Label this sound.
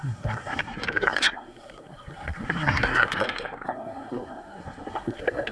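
scuba bubbles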